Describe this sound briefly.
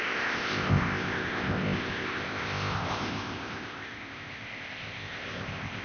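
Road traffic passing.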